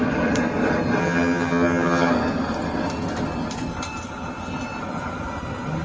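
Long-nozzled gas torch blowing its flame into a pot of charcoal to light it: a steady rush of gas and flame that grows somewhat quieter about two and a half seconds in, with a few light clicks.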